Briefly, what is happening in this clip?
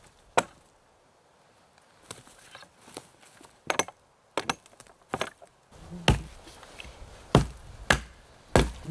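Hatchet chopping a fallen log.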